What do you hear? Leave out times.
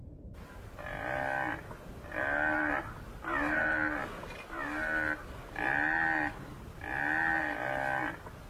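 Tamaraw (Mindoro dwarf buffalo) calling.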